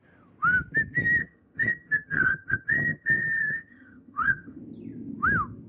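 A person whistling a short tune with pursed lips: a quick run of wavering notes, then two short rising-and-falling whistles near the end.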